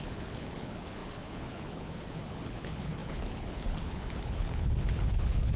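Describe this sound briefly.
Steady patter of rain dripping through wet hardwood timber.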